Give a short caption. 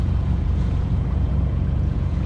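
Water rushing and churning in a sailboat's wake around the stern and the self-steering rudder, under steady wind buffeting on the microphone.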